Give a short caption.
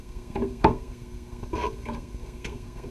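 Light clicks and rubbing of a rubber water-pump impeller being twisted counterclockwise by hand down into its pump housing cup.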